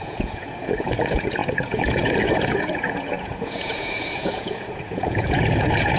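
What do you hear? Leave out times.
A scuba diver's regulator breathing, heard underwater.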